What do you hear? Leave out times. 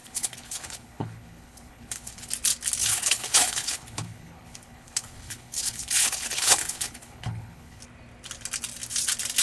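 Foil trading-card pack wrappers being torn open and crinkled, one pack after another in short crackly bursts, with occasional soft knocks as cards are handled on the table.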